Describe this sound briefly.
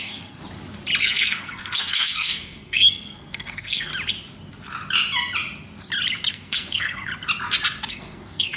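Budgerigars chirping and chattering in quick short calls and squawks.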